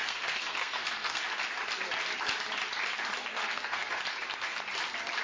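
Audience applauding steadily, a dense clatter of many hands clapping at once.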